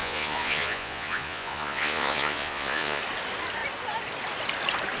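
Steady rushing of wind over the camera microphone, mixed with shallow sea water gently sloshing around people standing in it.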